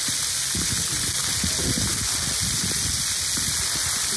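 Splash pad fountain jets spraying and pattering onto wet concrete: a steady hiss, with irregular low rumbles underneath.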